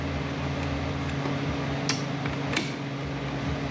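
Steel snap ring being worked into its groove on a transmission clutch housing, giving two sharp metallic clicks about two-thirds of a second apart. A steady machine hum runs underneath.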